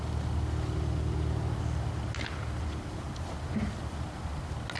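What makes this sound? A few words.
softball glove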